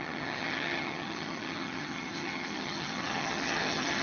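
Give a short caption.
Twin-engine jet airliner on final approach and landing: a steady engine whine that wavers slightly in pitch grows louder as the jet comes in low.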